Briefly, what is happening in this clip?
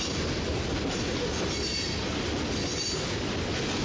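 Coal hopper cars rolling past close by: a steady rumble and clatter of steel wheels on rail.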